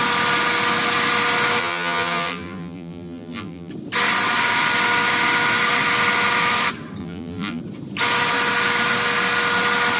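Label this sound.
roller bender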